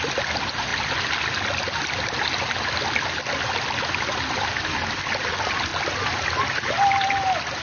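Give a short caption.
Shallow rocky mountain stream, water running and trickling over the rocks in a steady wash.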